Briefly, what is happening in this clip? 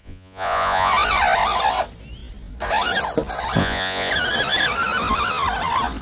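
Whine of a 1/12-scale RC crawler's small 280 brushed electric motor and geartrain, coming in spells as the throttle is worked, its pitch wavering with load, with short pauses where it stops.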